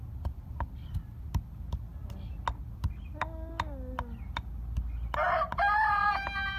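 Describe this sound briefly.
Stone pestle pounding garlic in a stone mortar.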